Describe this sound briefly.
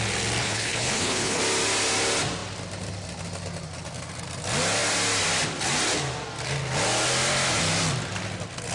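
Monster truck engine revving very loudly in repeated throttle bursts, its pitch climbing and falling as it is blipped.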